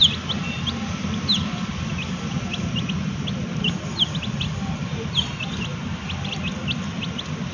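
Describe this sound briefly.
Young chicks peeping: many short, high chirps scattered throughout, a few of them louder, over a steady low background hum.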